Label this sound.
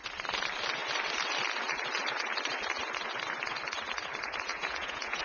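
audience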